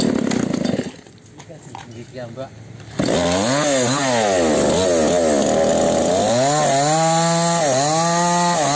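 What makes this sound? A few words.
chainsaw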